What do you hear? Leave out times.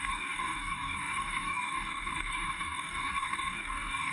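BMW F800GS motorcycle's parallel-twin engine running steadily as the bike climbs a grassy slope.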